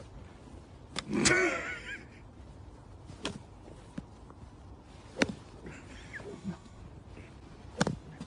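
A golf club striking the sand in a bunker, a series of sharp hits about every two seconds: repeated attempts to hit the ball out of the bunker. A short vocal cry follows the loudest hit, about one and a half seconds in.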